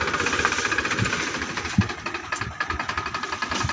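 Powertrac tractor's diesel engine running, a rapid, even clatter.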